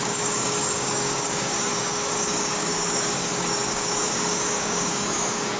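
An insect trilling, high-pitched and steady, for about five and a half seconds before it stops, over constant hiss and a faint steady hum from a webcam microphone.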